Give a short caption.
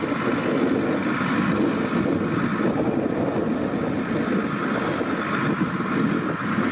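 New Holland Ford 8360 tractor's diesel engine running steadily while working an arm-mounted flail hedge trimmer.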